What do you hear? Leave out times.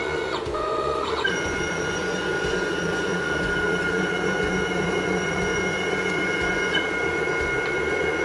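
Stepper motors of a desktop CNC router driving the axes through a homing cycle.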